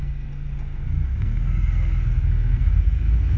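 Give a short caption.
Car heard from a microphone on its front bumper. The engine first hums steadily as if idling.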